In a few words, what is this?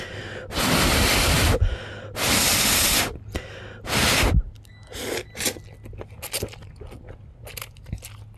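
slurping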